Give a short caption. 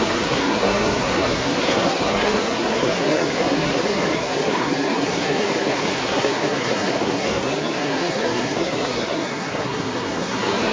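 Fast river water rushing steadily over a rocky bed and a small cascade, an even, unbroken roar of flowing water.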